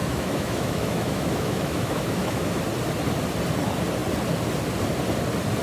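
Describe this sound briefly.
Small woodland waterfall pouring into a pool: a steady, unbroken rush of falling water.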